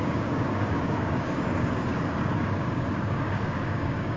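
Steady low rumble of outdoor background noise, like distant traffic, with a faint hum running through it.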